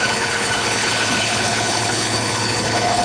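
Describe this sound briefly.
Electric wood board band saw machine running and sawing boards fed in by its conveyor, with a steady low hum and a steady whine.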